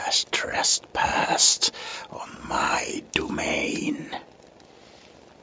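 A man whispering close to the microphone. It stops about four seconds in.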